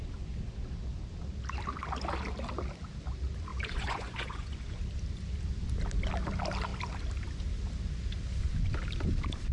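Kayak paddle strokes splashing in the water about every two seconds, over a steady low rumble of wind on the microphone that gusts louder near the end.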